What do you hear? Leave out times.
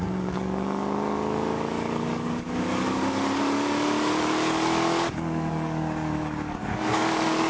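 MGB's Rover V8 engine heard from inside the car under hard acceleration.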